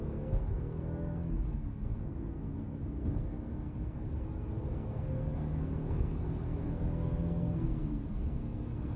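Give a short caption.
Lexus SC300's 2JZ inline-six pulling hard through the gears, heard from inside the cabin.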